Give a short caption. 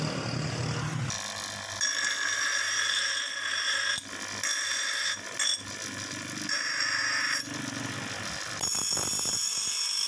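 Electric bench grinder's stone wheel grinding a steel axe head: a steady high-pitched squeal with uneven rasping as the blade is pressed against the spinning wheel.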